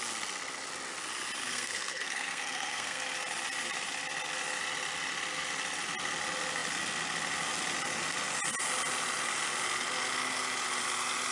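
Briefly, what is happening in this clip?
String trimmers running continuously while cutting tall grass, their whine wavering up and down in pitch.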